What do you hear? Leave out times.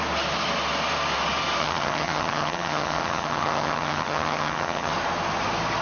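The engine of a small ESCH log skidder running steadily as the machine drives, hauling a grapple-load of logs.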